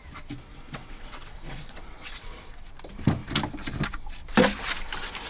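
Irregular clicks, knocks and clatter of tools and parts being handled during hand work, with a few louder knocks between about three and four and a half seconds in.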